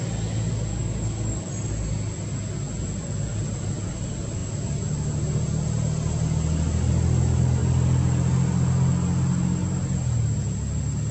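A motor vehicle's engine running, a low steady rumble that rises in pitch and gets louder from about five seconds in, then settles back near the end. A thin, steady high tone sounds throughout.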